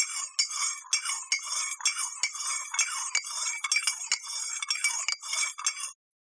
Sound effects > Objects / House appliances
stirring-liquid-in-cup
A spoon swirling liquid inside a cup. Recorded with Zoom H6 and SGH-6 Shotgun mic capsule.
stirring, liquid, kitchen, stir, mug